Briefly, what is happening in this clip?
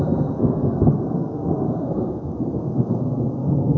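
Thunder.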